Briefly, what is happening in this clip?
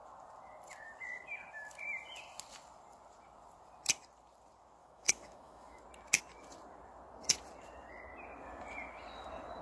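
Pruning shears snipping through thin cramp bark (Viburnum opulus) stems: eight sharp clicks in two runs of four.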